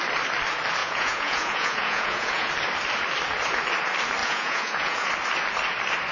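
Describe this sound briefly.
Theatre audience applauding.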